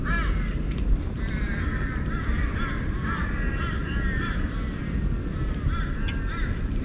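Birds calling in a run of short, repeated, arching calls over a steady low wind rumble on the microphone, with a sharp click just after the start and another about a second in.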